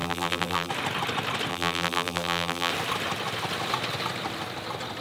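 Fishing-boat engine running steadily with a fast, even clatter, easing slightly near the end.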